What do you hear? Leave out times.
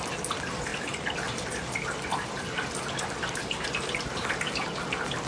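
Rainwater dripping and trickling from a house gutter: many small, irregular drips over a steady background hiss.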